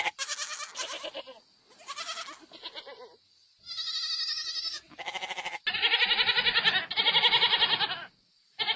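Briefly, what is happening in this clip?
Domestic goats bleating, one long wavering call after another with short pauses between them. Some calls are higher and thinner than others.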